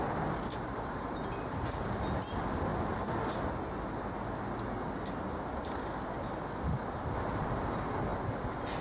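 Small garden birds calling with short, high, thin chirps and ticks, scattered irregularly, over a steady low background hiss.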